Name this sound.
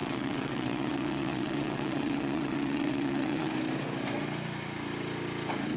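snowblower engine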